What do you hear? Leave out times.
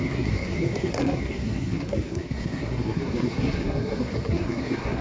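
Hitachi Class 800 bi-mode train pulling away on its underfloor diesel engines.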